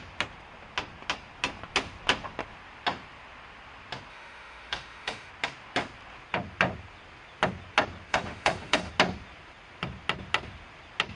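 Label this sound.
wood striking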